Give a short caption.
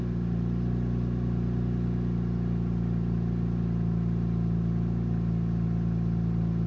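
Porsche 996 911 Turbo's 3.6-litre twin-turbo flat-six just after start-up.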